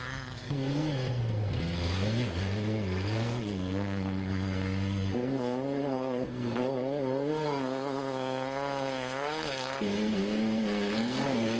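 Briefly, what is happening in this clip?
Engines of off-road buggies and a race pickup revving and accelerating over a dirt course, pitch repeatedly climbing and dropping as they speed past. The sound changes abruptly several times between shots.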